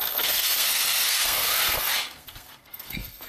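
Steel mesh trailer ramp gate being lifted on its chains: a loud rattling, scraping metal noise lasting about two and a half seconds, then a single thump about three seconds in.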